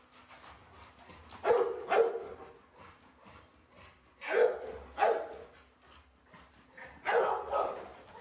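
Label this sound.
dog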